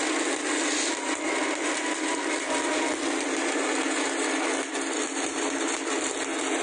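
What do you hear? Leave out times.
Stick (SMAW) welding arc burning along the joint of a 10-inch pipe flange, crackling steadily and without a break.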